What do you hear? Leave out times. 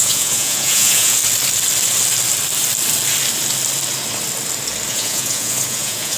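Batter-coated potato pakoras deep-frying in hot oil: a steady sizzle with small crackles that slowly grows fainter.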